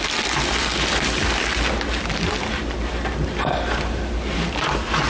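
Rustling and handling of craft supplies on a work table while lace is rummaged for, with a few sharp clicks and knocks.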